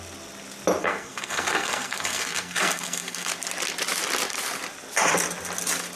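A dog crunching a piece of dry pasta: sharp, crackly bites starting about half a second in, with a few louder cracks. Mixed in is the crinkle of a plastic pasta bag being handled as dry linguine goes into a pot of boiling water.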